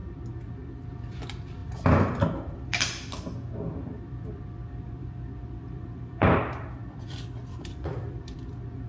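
Two sharp knocks about four seconds apart, the first followed by a brief clatter, over a faint steady low hum.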